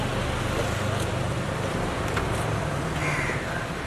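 Street noise with a steady low hum of traffic and idling engines, and a crow cawing briefly about three seconds in.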